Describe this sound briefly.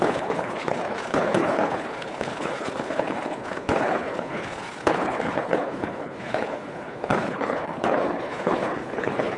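Fireworks and firecrackers going off all around.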